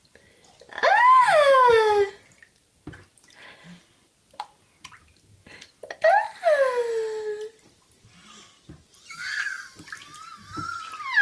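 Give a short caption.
A baby in a bath making about four drawn-out high squeals, each sliding down in pitch, with pauses between them. Light bath-water sounds are under them.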